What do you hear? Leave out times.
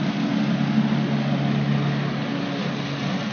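Exmark Metro 48 walk-behind mower's engine running steadily while cutting grass.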